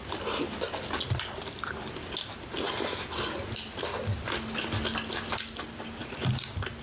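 Close-miked eating sounds of a bulgogi hotpot with wide glass noodles: wet chewing, a short slurp about two and a half seconds in, and many small clicks of spoons and chopsticks against bowls.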